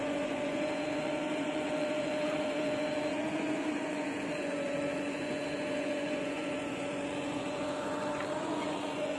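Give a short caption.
JCB 3DX backhoe loader's diesel engine running at steady high revs with a constant drone, its pitch dipping briefly several times as the arm and bucket work under load.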